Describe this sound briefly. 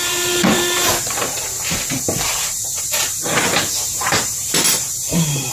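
Scattered clicks and clunks of hand tools on bolts, taking off the 13 mm bolts on a car's downpipe.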